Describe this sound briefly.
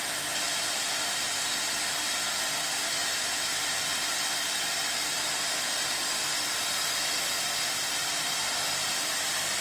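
Jam jar production line running: conveyors and filling and capping machinery make a steady, loud, unbroken noise with a constant hum beneath it.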